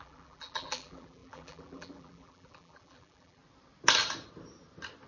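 Light taps and clicks from handling small toy pieces and packaging, with one louder, brief scratchy sound about four seconds in.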